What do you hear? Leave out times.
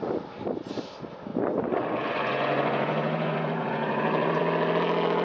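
Off-road trial truck's diesel engine running hard under heavy load as it climbs a steep slope, loud and steady, its pitch shifting a couple of times.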